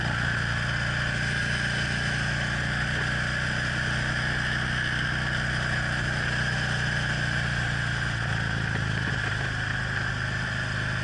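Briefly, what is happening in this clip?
Harley-Davidson touring motorcycle's V-twin engine running on the move, its note shifting a couple of times.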